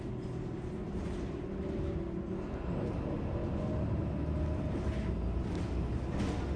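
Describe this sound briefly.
Heuliez GX 327 city bus standing at a stop with its engine idling: a steady low running hum. A few short sharp sounds come over it.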